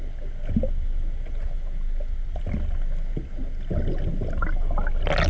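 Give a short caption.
Steady low rumble of a boat at sea, with water sloshing and occasional thumps.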